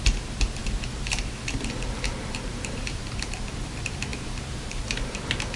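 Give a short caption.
Small, faint plastic clicks and taps as hands pose a plastic action figure and fit its parts.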